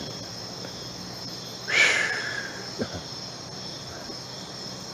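Crickets chirping steadily, a high continuous trill. About one and a half seconds in comes one brief, louder sound that falls in pitch.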